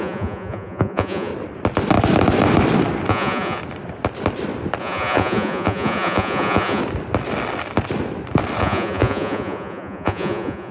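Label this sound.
fireworks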